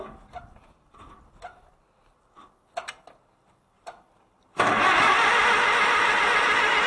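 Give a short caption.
Handling clicks and knocks.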